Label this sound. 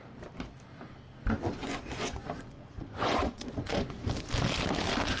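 shrink wrap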